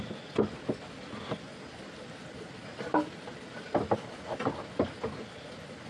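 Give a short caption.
Irregular light taps and knocks, about a dozen scattered through.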